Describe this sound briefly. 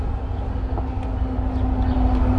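An Amtrak F59PHI diesel locomotive and its passenger cars approach and pass at track speed: the engine and the wheels on the rails make a deep rumble.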